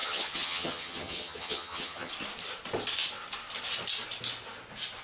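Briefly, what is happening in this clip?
Dogs whimpering, among a run of short irregular clicks from claws on a hardwood floor as they move about.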